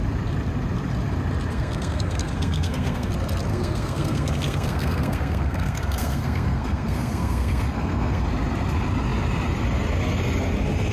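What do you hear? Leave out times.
Road traffic around a large city square: a steady low rumble of cars and buses.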